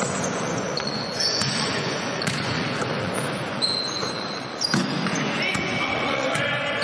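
Basketball game on a wooden hall floor: sneakers squeaking, the ball bouncing and players' feet pounding, all echoing in the hall, with a sharp thump about four and a half seconds in.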